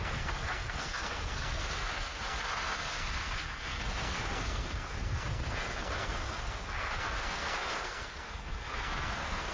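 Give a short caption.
Skis scraping over firm, cut-up snow through a series of turns.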